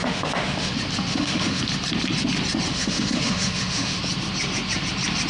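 Spoon stirring thick sweetened cream mixture for kulfi in a bowl: faint, irregular scraping with light clicks of the spoon against the bowl.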